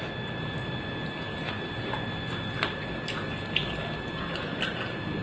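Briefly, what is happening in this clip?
Eating by hand from a steel plate: fingers squishing and mixing rice with dal and curry, soft chewing, and scattered wet clicks and smacks.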